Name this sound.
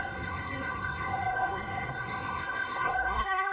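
ambulance siren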